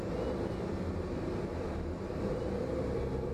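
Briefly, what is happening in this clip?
A 30-foot 2004 Gillig Low Floor transit bus driving along, heard from inside the passenger cabin: a steady engine and drivetrain rumble with road noise.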